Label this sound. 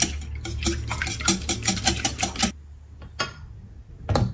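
knife chopping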